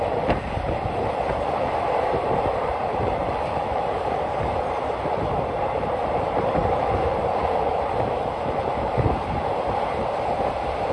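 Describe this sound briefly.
Passenger train carriages running at speed on elevated track, heard from an open window: a steady rumble and rush of wheels and wind, with a few sharp clicks along the way.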